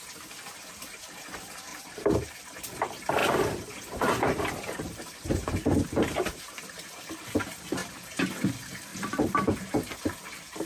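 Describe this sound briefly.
Handling noises around a wood-fire hearth.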